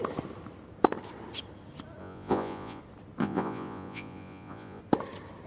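Tennis ball struck by rackets and bouncing on a hard court during a rally: a string of sharp pops, starting with the serve, about one every second or so.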